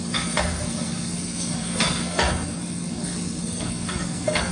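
Spatula scraping and knocking against a wok as potato pieces are stir-fried, in a handful of separate strokes, over a steady low hum.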